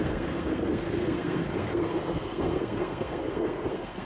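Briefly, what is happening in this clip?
Motorcycle engine running steadily while the bike is ridden, heard from on the motorcycle itself with road and air noise.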